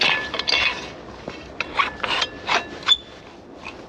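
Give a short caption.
Folding steel shovel being unfolded: metal parts scrape and clink against each other as the hinge is turned and locked.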